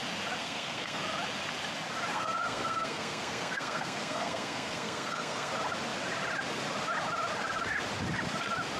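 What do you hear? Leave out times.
Ezo brown frogs (Rana pirica) calling in a breeding pond.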